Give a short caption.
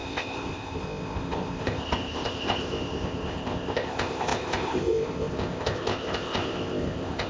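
New York City subway train running past, wheels clicking over the rail joints.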